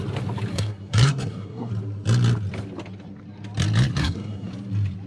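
Jeep engine revving hard under load in repeated throttle bursts, one every second or so, as it climbs a muddy, rutted slope.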